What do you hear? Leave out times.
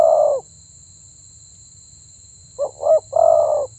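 Spotted dove cooing.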